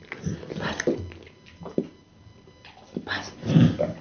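A pit bull close to the microphone, sniffing and mouthing at an open hand held out to it, in irregular short bursts. The loudest burst comes near the end as its head goes down to the palm.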